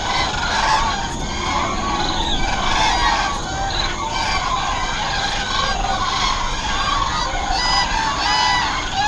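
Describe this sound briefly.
A large flock of common cranes calling at their evening roost in shallow water: a dense, unbroken chorus of many overlapping calls.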